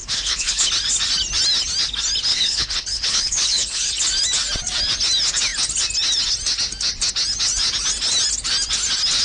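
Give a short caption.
Bird-lure recording of sooty-headed bulbuls (kutilang) calling excitedly: a loud, unbroken, busy chatter of many overlapping high chirps.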